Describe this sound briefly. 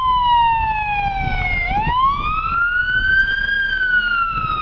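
Scania G420 fire engine's siren sounding a wail.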